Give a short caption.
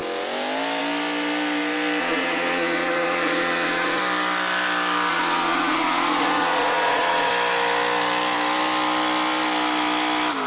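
Modified four-wheel-drive pulling truck's engine at full throttle under load, dragging a weight-transfer sled.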